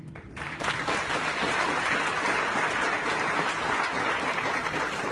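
Audience applauding, starting under a second in and holding steady.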